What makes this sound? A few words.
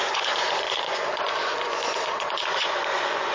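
motorcycle controls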